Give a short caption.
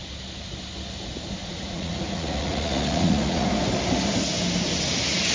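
A rail head treatment train hauled by a Class 66 diesel passes at speed.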